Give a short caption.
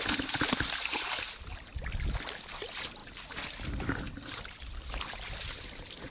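Shallow river water splashing and sloshing at the bank as a landed coho salmon is handled in the shallows, with irregular knocks and rustles of handling close by.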